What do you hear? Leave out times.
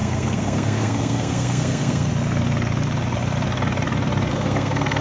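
Steady engine drone of a race helicopter overhead, mixed with race escort motorcycles and the passing bunch of road racing bicycles.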